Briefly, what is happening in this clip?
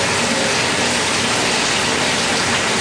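Water spraying steadily inside a semi-automatic rotary bottle washer: jets rinse glass bottles set upside down on the turntable and splash against the splash curtain.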